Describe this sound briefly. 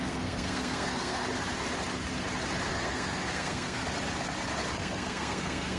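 Heavy diesel construction machinery, a tracked excavator and a concrete mixer truck, running steadily with a constant engine drone, under the chatter of a crowd of many people talking at once.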